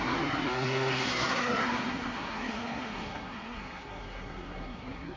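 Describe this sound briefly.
Running noise heard from inside a moving passenger vehicle: a steady low rumble.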